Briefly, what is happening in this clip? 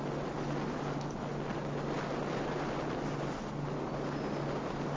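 Wind rushing over the microphone of a camera mounted on the roof of a moving car, mixed with the car's road noise and turned well down, with a steady low hum underneath.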